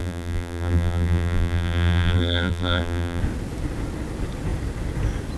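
Wind buffeting a small action-camera microphone as a steady low rumble, with a short voice sound about two seconds in.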